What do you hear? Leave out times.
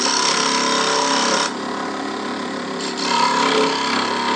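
Bench scroll saw running, its reciprocating blade cutting the contour of a melamine-faced particleboard panel. The steady machine hum is overlaid by a louder rasping cut that swells and eases several times as the board is fed and turned.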